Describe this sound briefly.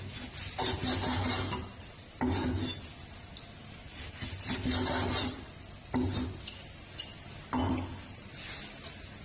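Cleaver slicing pork belly on a wooden chopping board: the blade knocks down onto the board and scrapes across it in a series of short strokes.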